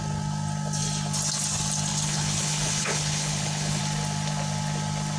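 Batter-coated potato tikki balls frying in hot ghee in an aluminium karahi: a steady sizzle that swells louder about a second in, with a single click shortly after.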